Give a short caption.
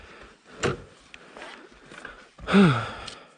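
Dirt bike ridden over rough dirt single track, heard from a rider-mounted camera: irregular knocks and rattles from bumps over a rushing noise.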